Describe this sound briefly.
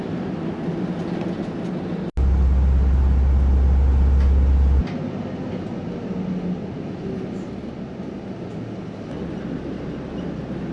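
Route bus on the move, heard from inside the cabin: a steady engine drone with road noise.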